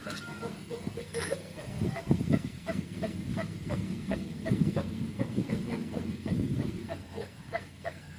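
Chicken clucking in a steady run of short notes, about three a second, over a low rumble of background and handling noise.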